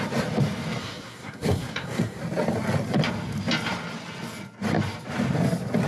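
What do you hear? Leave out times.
Irregular clicks and knocks over a low rubbing noise as a pipe-inspection camera's push cable is fed into the pipe.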